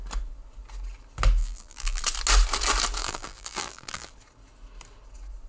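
A foil-lined trading-card pack being torn open by hand and its wrapper crinkled, loudest about two and a half seconds in. Two sharp clicks come before the tearing.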